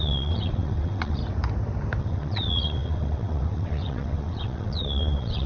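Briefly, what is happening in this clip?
A songbird calling over and over.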